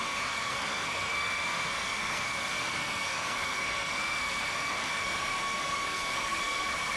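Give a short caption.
A B-52H Stratofortress's eight Pratt & Whitney TF33 turbofan engines running at taxi power: a loud, steady high-pitched jet whine over a broad hiss.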